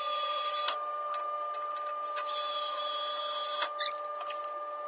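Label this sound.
cordless drill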